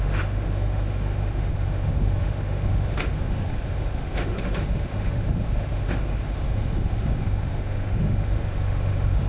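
Diesel engines of a Mahindra 585 DI tractor and a JCB backhoe loader running steadily at a low, even speed while the backhoe digs and loads soil, with a few short knocks through the middle.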